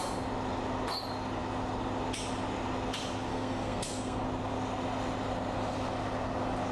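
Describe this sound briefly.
A hammer striking welded steel shear studs over and over.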